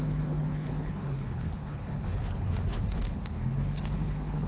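Car engine and road noise heard from inside the cabin while driving. The engine note dips slightly about a second in and climbs back up near the end.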